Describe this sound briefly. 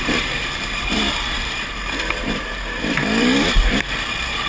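KTM dirt bike engine revving up and falling back over and over as it is ridden along a rough trail, with scattered knocks and rattles from the bike over the bumps.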